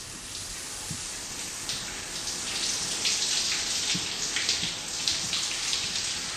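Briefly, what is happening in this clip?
Shower running.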